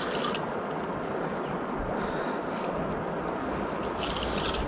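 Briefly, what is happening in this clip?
Steady rush of river water.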